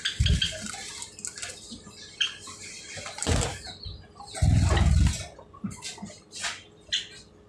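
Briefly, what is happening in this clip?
Java sparrows moving about a straw-floored cage: scattered short, high chirps.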